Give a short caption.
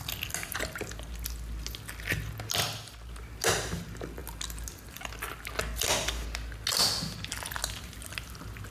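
Hands kneading and squishing a large mass of slime mixed with clay, foam beads and sequins in a glass dish.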